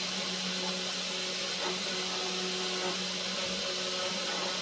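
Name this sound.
CNC lathe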